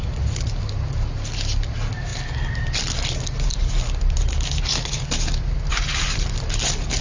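Crinkling and rustling of the white wrapping sleeve as a clear phone case is pulled out of it and the wrap is handled, in many short irregular crackles over a low steady hum.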